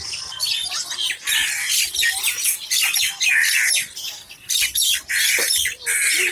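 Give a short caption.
Birds calling over and over.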